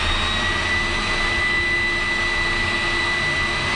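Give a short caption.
AV-8B Harrier II's Rolls-Royce Pegasus turbofan heard from inside the cockpit in flight.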